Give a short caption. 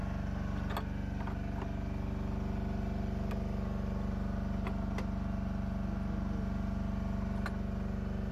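An engine running steadily at idle, with scattered sharp clicks and knocks from work going on around it.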